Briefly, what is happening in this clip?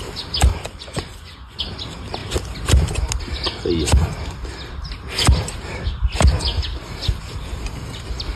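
Large flat hoof-paring blade cutting through a donkey's hoof and knocking onto the wooden trimming bench, about ten sharp strokes at uneven intervals. Birds chirp faintly in the background.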